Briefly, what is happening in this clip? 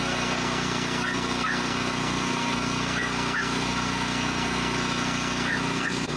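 Crated dogs yipping and whining in short, high, rising yelps, often two at a time, over a steady engine hum.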